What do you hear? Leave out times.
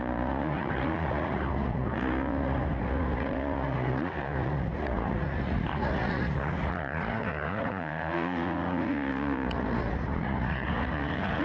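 Motocross dirt bike engine heard from the rider's helmet, revving up and down over and over as the bike is ridden hard through corners and straights, under a steady rush of noise.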